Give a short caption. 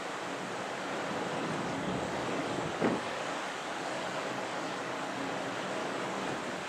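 Steady hiss of wind and water.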